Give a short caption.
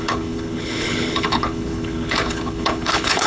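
A screwdriver working a small terminal screw on a red plastic fire-alarm device, with irregular light clicks and scrapes of metal on metal and plastic as a stranded wire is re-seated and the screw tightened. A faint steady hum lies underneath.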